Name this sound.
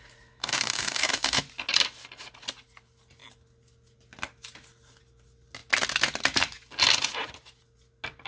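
playing cards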